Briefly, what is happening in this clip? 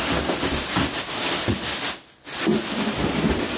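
Plastic wrapping crinkling and cardboard rubbing as a boxed television is worked out of its carton, with scattered crackles and small knocks.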